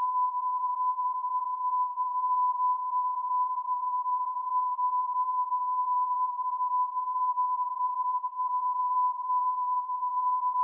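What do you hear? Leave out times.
Steady 1 kHz sine-wave test tone: a continuous pure beep held at one pitch and one level, the line-up tone that accompanies a television test card.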